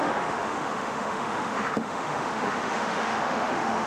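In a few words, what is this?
outdoor ambience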